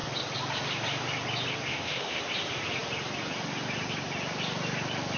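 Small birds chirping in the trees: a quick run of short high notes, with a couple of falling whistles near the end, over a steady low hum.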